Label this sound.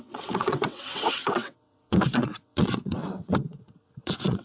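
network cable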